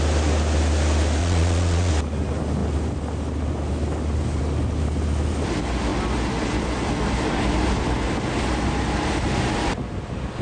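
Chris Craft 360 Commander cabin cruiser under way at speed: wake water churning and rushing behind the stern over a low engine drone, with wind buffeting the microphone. The sound shifts abruptly about two seconds in, where the drone weakens, and again near the end.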